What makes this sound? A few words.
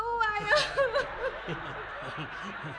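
audience laughter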